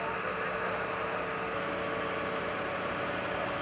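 Steady mechanical drone with a constant hum over a hiss: fire engine pumps running while hoses spray water onto the fire.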